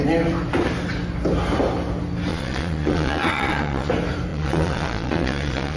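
Burpees on a gym floor: several short knocks and thuds as hands, feet and the dumbbell land, with breathing from the exercising men. A steady low hum runs underneath.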